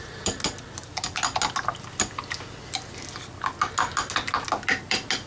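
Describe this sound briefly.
A plastic spoon clicking against the side of a glass bowl as a wet mixture is stirred.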